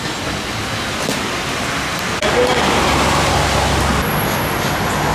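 Outdoor ballfield ambience with faint distant voices and a single sharp crack about a second in.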